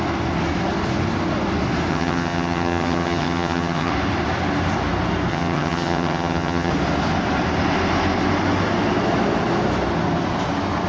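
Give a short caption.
Steady city street traffic: the running engines of a bus and passing cars, a constant low hum under a wash of road noise.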